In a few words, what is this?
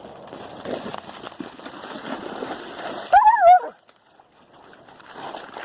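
dog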